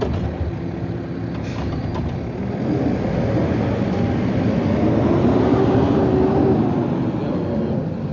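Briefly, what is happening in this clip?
Automated side-loader recycling truck: its diesel engine runs steadily while the hydraulic arm lifts, dumps and sets down a wheeled recycling cart, with several sharp clanks and air hisses.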